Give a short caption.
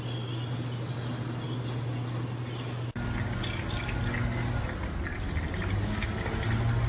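Water splashing and dripping in a stainless-steel sink as a cat laps from a glass of water, with many small ticks over a steady low hum.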